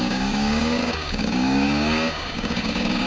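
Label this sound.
motorcycle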